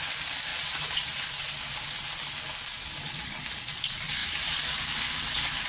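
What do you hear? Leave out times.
Shrimp fritter batter frying in hot oil in a wok.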